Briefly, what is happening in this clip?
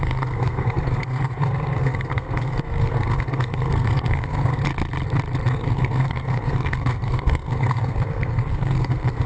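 Loud, steady low rumble of wind buffeting the microphone of an action camera mounted on a road bike riding at speed.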